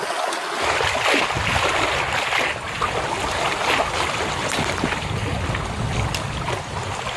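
Water splashing and sloshing close by, in irregular bursts, over a low wind rumble on the phone's microphone.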